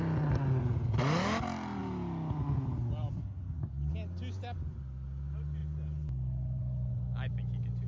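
1996 Dodge Viper RT/10's V10 engine revved twice in quick throttle blips, then settling back to a steady, low idle.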